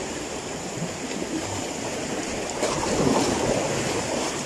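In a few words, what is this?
ocean waves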